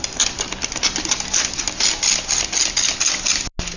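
Plastic trigger spray bottle squirting water in rapid, repeated pumps, several short hissing sprays a second, misting potting soil.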